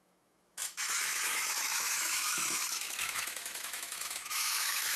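Frilled lizard robot kit switched on with a click about a second in, then its small electric motor and plastic gears running with a steady rattling whir, quieter for a moment past the middle.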